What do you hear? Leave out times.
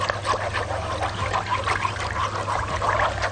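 Wire whisk beating powdered béchamel mix into milk in a metal pot, to dissolve it fully.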